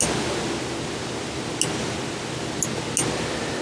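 A few faint computer mouse clicks in near silence: two in quick succession at the start, one a little before two seconds in, and two more around three seconds in.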